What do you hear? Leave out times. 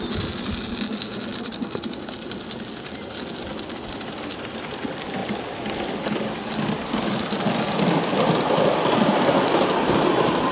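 Roundhouse live-steam Darjeeling Garratt model locomotive hauling carriages on a garden railway.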